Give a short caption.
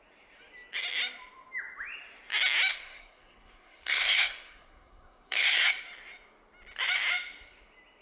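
Small birds, a Brown Thornbill among them, chirping and twittering in quick high notes.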